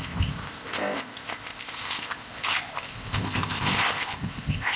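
Irregular small splashes of water and rustling of grass, with a few low thumps and sharper crackles about a third of the way in and again near the middle.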